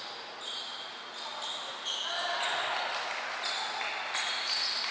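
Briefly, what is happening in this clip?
A basketball being dribbled on a hardwood gym floor during play, with repeated bounces and the voices of players and spectators around it.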